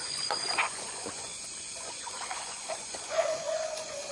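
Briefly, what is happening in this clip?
Water splashing and trickling as river prawns are caught and handled by hand, with a few sharp knocks.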